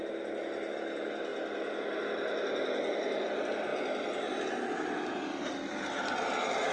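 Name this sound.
model train sound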